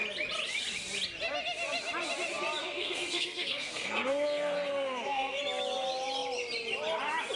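Cucak hijau (green leafbirds) in contest cages singing a dense run of quick, warbling, chattering phrases. About four and a half seconds in, a long, low, drawn-out human shout sounds over them, sliding down in pitch toward the end.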